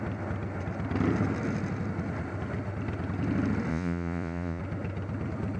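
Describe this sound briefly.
Motorcycle engine running steadily at low speed, heard from the bike itself.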